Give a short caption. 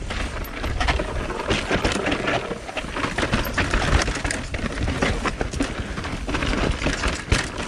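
Mountain bike riding down a dirt trail: tyres running over the ground and the bike rattling and knocking over bumps in a constant rapid clatter.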